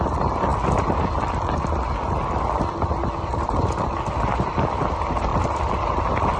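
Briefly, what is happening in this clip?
Steady rumble of a Voltbike Yukon 750 fat-tyre e-bike riding along a gravel road: tyres rolling over loose gravel, mixed with wind on the microphone.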